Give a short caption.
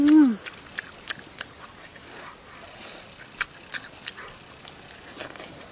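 Close-up eating sounds of grilled chicken wing being bitten and chewed: many sharp clicks and lip smacks.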